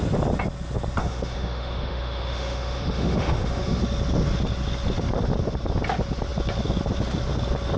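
Truck-mounted borewell drilling rig running as it drills: a steady low engine drone with a constant whine on top, broken by irregular sharp metallic knocks from the drilling.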